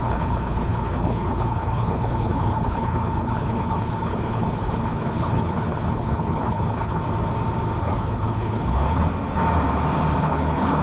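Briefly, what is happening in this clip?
Leyland Atlantean double-decker bus's rear diesel engine pulling along, heard from the back seat above it, with a steady whine over the engine note.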